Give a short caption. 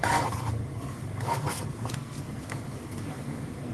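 Chef's knife chopping green onion and onion on a plastic cutting board.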